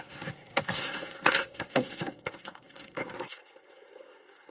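Metal desk clamp being handled and fitted to a desktop edge: a run of clicks, clinks and knocks for about three and a half seconds, then only faint handling.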